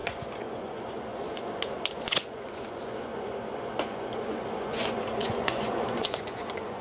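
Plastic shrink wrap crinkling and crackling as fingers pick at it on a boxed card product, with scattered sharp crackles, several of them close together near the end.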